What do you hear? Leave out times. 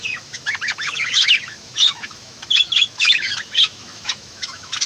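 A small flock of budgerigars chirping and chattering in quick, sharp bursts.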